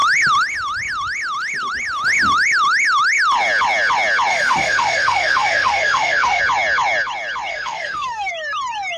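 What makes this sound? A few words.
car alarm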